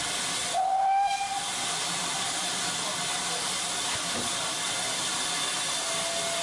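Steam locomotive blowing off steam in a steady loud hiss, with a short whistle blast about half a second in.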